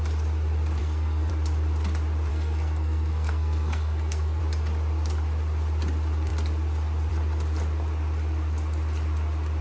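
A steady low hum, with scattered faint clicks and crinkles as a brittle plastic sheet is peeled off the inside of a car door.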